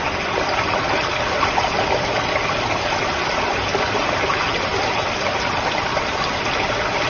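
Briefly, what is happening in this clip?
Shallow forest stream running steadily, a faint, even trickle of water with no breaks.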